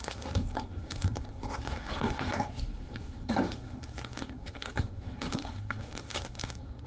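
Foil-wrapped trading card packs crinkling as a stack of them is pulled out of a cardboard box and set down, with scattered sharp crackles, the loudest about two seconds in.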